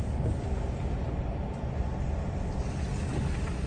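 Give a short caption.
Steady low road and engine noise heard from inside a pickup truck's cab while it is being driven.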